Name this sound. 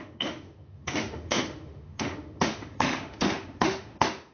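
mortar and pestle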